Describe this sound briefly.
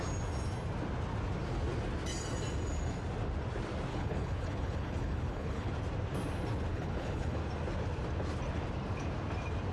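Freight train cars rolling past close by: a steady, loud rumble of wheels on rail. Brief high-pitched wheel squeals break through several times.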